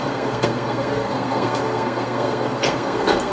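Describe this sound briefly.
Precision Matthews PM 1228 bench lathe running with its spindle turning, a steady motor and gear hum with several fixed pitches. A few sharp clicks come through it.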